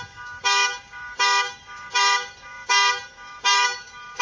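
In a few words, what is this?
crossing bell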